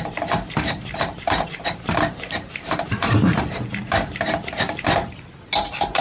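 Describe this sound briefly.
A Phillips screwdriver working loose the four retaining screws of a workstation's CPU heatsink: a steady run of small metallic clicks and scrapes as the bit turns in the screw heads, with a few short pauses between screws.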